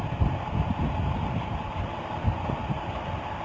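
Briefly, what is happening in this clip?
Background noise with no speech: a steady, uneven low rumble with hiss and a faint steady hum.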